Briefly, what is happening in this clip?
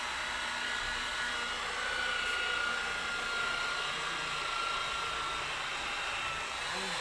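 Electric rotary polisher with a wool buffing pad running steadily against a painted truck panel, a high steady motor whine, as it works rubbing compound into the paint.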